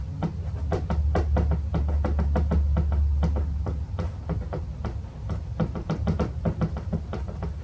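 Soft pastel stick jabbed again and again against paper on an easel board, dabbing in broken tree tops. The taps are quick and irregular, about three a second, starting about half a second in and stopping near the end.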